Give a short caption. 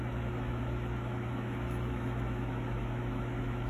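Steady low hum over a faint even hiss, like a fan or other appliance running, unchanging throughout.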